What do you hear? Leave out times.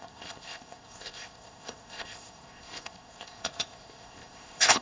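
Chef's knife chopping bacon on a wooden cutting board: irregular knocks of the blade on the wood.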